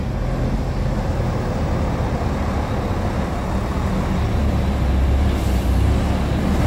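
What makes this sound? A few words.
bus engine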